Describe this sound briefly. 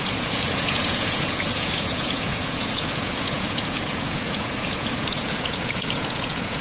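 Chicken frying in hot oil in a kadai: a steady sizzle with many small crackles and pops scattered through it.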